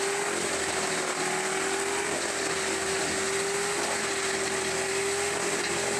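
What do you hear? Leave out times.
A wood chipper and a hydraulic excavator running together at working speed while willow branches are fed in: a continuous engine drone with a steady whine that wavers slightly in pitch.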